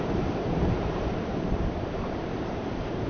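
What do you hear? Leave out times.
Steady rush of a fast-flowing river's current, with wind rumbling on the microphone.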